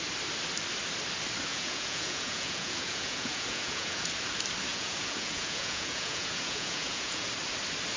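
Steady, even hiss with a few faint, short clicks, two of them close together near the middle.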